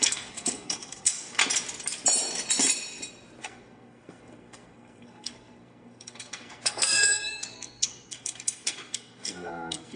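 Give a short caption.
Metal clinking and clanking from a gym cable machine: weight-stack plates knocking together and the stack's pin and cable handles being handled, in irregular bursts.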